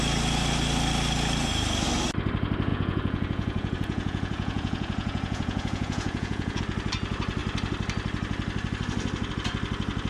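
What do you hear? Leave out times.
Small engine running steadily after being started.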